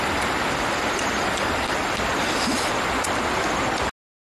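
Steady rushing of a stream flowing over stones, with a few faint scattered clicks. It cuts off abruptly about four seconds in.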